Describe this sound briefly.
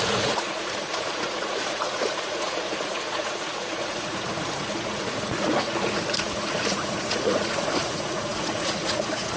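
Small woodland brook trickling steadily over rocks in a little cascade.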